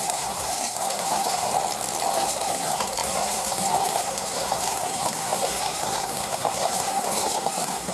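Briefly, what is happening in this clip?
Water bubbling and running steadily in an aquarium tank.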